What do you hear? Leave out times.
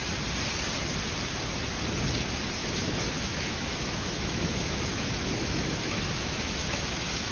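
Thunder rumbling over steady rain.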